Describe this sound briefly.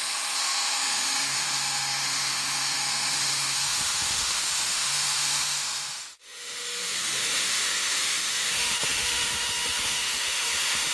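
Electric angle grinder spinning a wire cup brush against rusty steel, scrubbing off rust: a steady motor whine over the scratchy hiss of the wire bristles.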